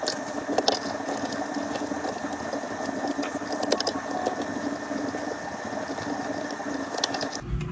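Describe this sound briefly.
Small metal screws and a nut clicking and tapping as a 3D-printed bed pull is fastened by hand to a 3D printer's metal bed plate.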